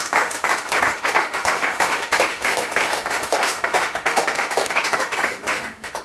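A small group of people applauding, a dense patter of hand claps that dies down and stops abruptly near the end.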